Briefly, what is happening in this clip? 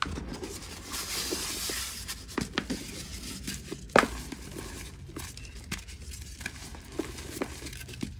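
Blocks of gym chalk (magnesium carbonate) being broken apart and crumbled by hand into loose chalk powder: dry, dusty crunching with sharp cracks as pieces snap, scattered through, and soft powdery rubbing between them.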